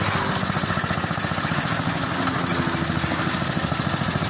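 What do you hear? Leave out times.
Small motor-driven sugarcane squeezing machine running steadily, its rollers crushing cane stalks fed through the press.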